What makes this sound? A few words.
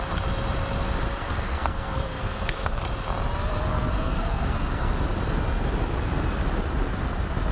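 electric kart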